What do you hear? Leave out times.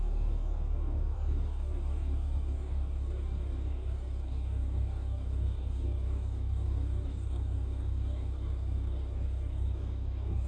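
Ford Fiesta ST engine idling at the stock exhaust tailpipes after a cold start.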